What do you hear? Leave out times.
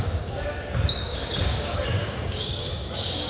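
A basketball bouncing on a hardwood gym floor with repeated thuds, among indistinct voices of players and spectators, echoing in a large gym.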